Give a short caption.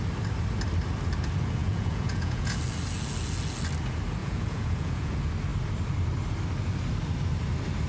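Steady low rumble of a car driving slowly, its engine and tyres on the road heard from inside the cabin.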